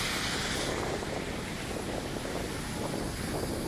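Steady rainy city street ambience: a constant hiss of rain and wet traffic, with a brighter hiss for about the first second.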